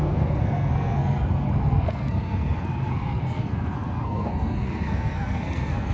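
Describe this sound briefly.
Steady road traffic noise, cars and trucks running along a highway.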